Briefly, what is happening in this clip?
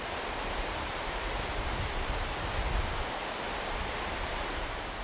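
Steady rush of a creek running over rocks, with a low rumble of wind on the microphone.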